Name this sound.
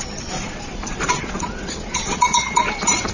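cowbell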